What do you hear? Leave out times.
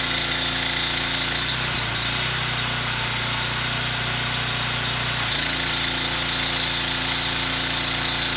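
Honda GX390 single-cylinder four-stroke engine running a pressure washer's triplex plunger pump at steady speed.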